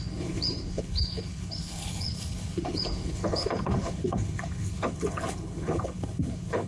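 A small bird calling one short high note over and over, about twice a second. Scattered knocks of a bamboo pole against the boat, the loudest about three and a half seconds in.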